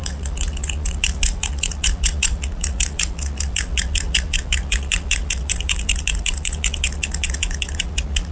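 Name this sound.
grooming tool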